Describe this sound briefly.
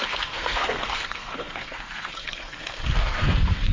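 Shallow muddy water splashing and trickling as hands work a net trap in a flooded paddy channel.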